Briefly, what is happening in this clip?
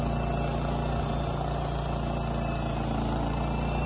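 Timber North portable bandsaw mill's engine running steadily as the band blade cuts boards from a squared log.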